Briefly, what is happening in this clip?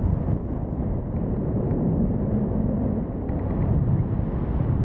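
Wind rushing over the microphone in paragliding flight: a loud, steady rumble with a faint low pitch that drifts up and down.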